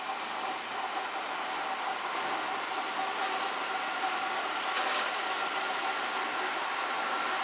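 Keihan Railway electric train of the older, pre-VVVF type running on the line: a steady rolling rumble with a faint steady whine over it, growing gradually louder.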